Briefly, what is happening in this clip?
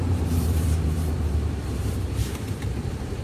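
2019 Ford F-250 King Ranch's 6.7-litre Power Stroke V8 turbodiesel and road noise heard from inside the cab while driving.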